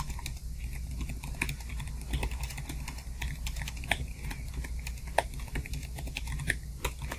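Computer keyboard being typed on: a fast, irregular run of faint keystroke clicks as a sentence is typed.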